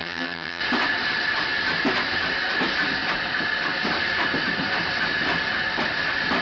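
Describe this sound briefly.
LBSC Terrier 0-6-0 tank engine running slowly, heard up close from the brake van it is pushing: a steady hiss of steam over a run of irregular knocks and rattles from the wheels and couplings.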